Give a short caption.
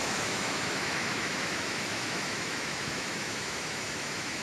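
Waterfall pouring over rock.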